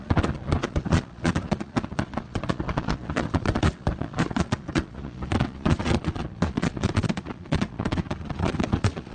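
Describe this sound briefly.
Large aerial fireworks display.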